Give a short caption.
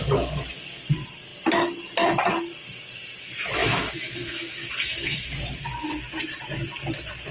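Tap water running from a hose onto a clear plastic water-filter housing as it is rinsed in a stainless steel sink, with a few sharp knocks of the plastic being handled.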